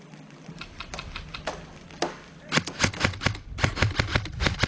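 Airsoft guns firing: scattered single shots at first, then rapid strings of shots at about seven a second from a little under three seconds in.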